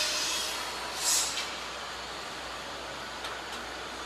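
Steady running noise of a CNC oscillating knife cutting machine over a low hum, with a short hiss of air about a second in and two light clicks later on.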